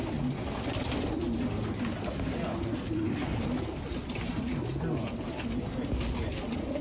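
Many racing pigeons cooing in a loft, their calls overlapping without a break, with a few sharp clicks.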